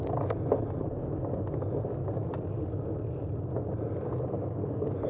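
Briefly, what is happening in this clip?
Steady road and wind noise from riding a bicycle along a city street.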